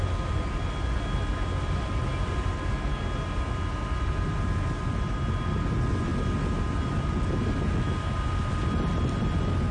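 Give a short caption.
A Navy warship's machinery running as the ship glides past close by: a steady low rumble with a constant whine of several high tones over it.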